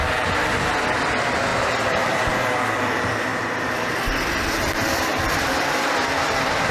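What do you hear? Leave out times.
Several small two-stroke kart engines buzzing around the track, their pitches overlapping and rising and falling as the karts accelerate and lift through the corners.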